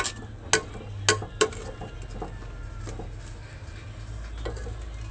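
A metal utensil clinks sharply against a metal cooking pot four times within about a second and a half, then a steady low hum carries on.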